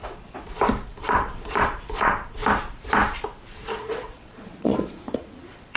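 Chef's knife chopping peeled potatoes on a wooden cutting board: about six sharp knocks, roughly two a second, followed by a few softer knocks near the end.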